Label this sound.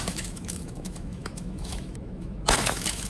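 hammer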